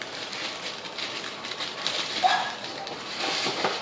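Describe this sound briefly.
Plastic bag of dry cake mix rustling and crinkling as the mix is poured and shaken out into a stainless steel bowl.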